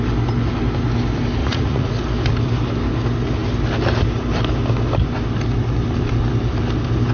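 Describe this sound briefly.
Rustling of a fabric carry bag and the rasp of its front-pocket zipper being worked by hand, in short scattered bursts, over a steady low machine hum.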